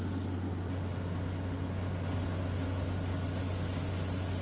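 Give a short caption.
Air rotary well-drilling rig running steadily: a constant engine drone with the hiss of compressed air blowing water and rock cuttings up out of the borehole.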